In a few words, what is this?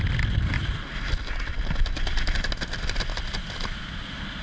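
parachute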